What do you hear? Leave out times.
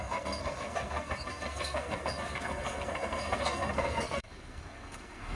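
Shantui DH17C2 crawler bulldozer working, its diesel engine running under a continuous rattling clank of steel tracks as it pushes stone.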